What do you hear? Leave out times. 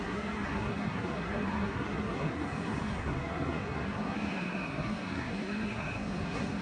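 Rajdhani Express passenger coaches rolling slowly along a station platform, with a steady rumble of wheels on the track.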